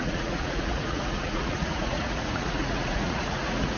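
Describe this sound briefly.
Steady, even rush of running water, without break.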